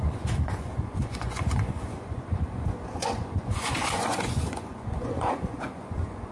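A thin paper leaflet rustling and crinkling as it is handled and folded, with the densest crinkling about three and a half seconds in, among scattered light taps and low handling bumps.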